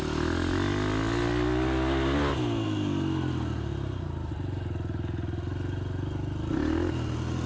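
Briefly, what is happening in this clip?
Honda CRF150F trail bike's single-cylinder four-stroke engine running under way on a dirt track, its pitch climbing as it accelerates and dropping back at each gear change, several times over.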